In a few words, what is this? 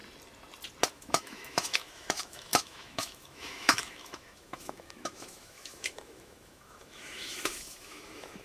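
spoon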